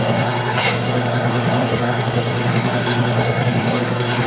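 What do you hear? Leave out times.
Wood lathe motor humming steadily as a mulberry bowl blank spins.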